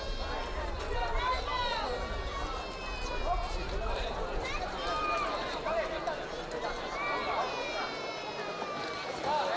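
Several voices shouting and calling out over one another, with a low rumble underneath during the first half.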